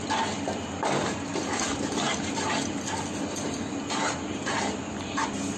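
Wooden spatula stirring and scraping a thick milk-powder mixture in a kadhai: quiet, irregular scrapes and light knocks, with one sharper knock about half a second in.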